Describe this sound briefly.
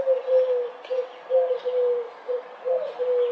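Feral pigeons (rock doves) cooing.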